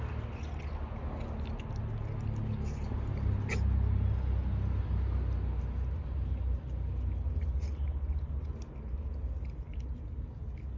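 Cat chewing and tearing at grass: a run of small, uneven crunchy clicks, one sharper click about three and a half seconds in, over a low steady rumble.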